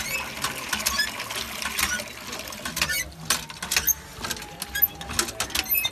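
Hand pump worked by its lever handle, the mechanism clanking and clicking irregularly with each stroke, while water pours and splashes into a plastic bowl as vegetables are rinsed under the spout.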